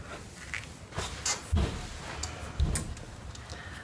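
A few dull household thumps and light knocks: a strong thump a little before halfway, a smaller one near the end, and faint clicks between them.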